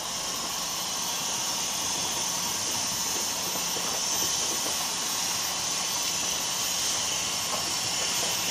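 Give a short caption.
Steady hiss of steam from a narrow-gauge saddle-tank steam locomotive, blowing from its open cylinder drain cocks as it moves slowly off.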